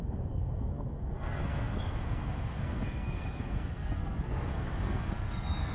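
Wind buffeting the microphone, a heavy, uneven low rumble.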